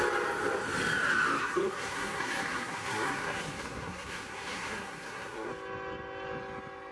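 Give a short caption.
Union Pacific freight locomotive's multi-chime air horn sounding four blasts of a chord, the third shorter than the others, in the long-long-short-long pattern of a grade-crossing signal as the train approaches.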